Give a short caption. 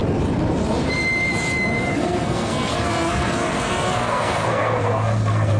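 Drift cars' engines running and revving under a steady din of tyre noise.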